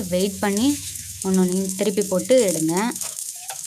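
Oil sizzling steadily under an aloo paratha on an iron dosa griddle. A voice talks over it for about the first three seconds, leaving the sizzle alone near the end.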